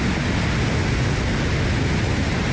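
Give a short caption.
Tu-160 bomber in flight, heard from a camera on its airframe: a steady rush of its four NK-32 turbofan jet engines and airflow, with a faint steady high whine.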